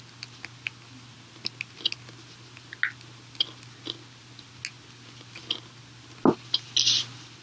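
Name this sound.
hands handling rope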